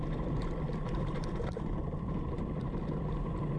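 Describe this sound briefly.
Small motorcycle's engine running steadily while riding a rough gravel road, with road and wind noise.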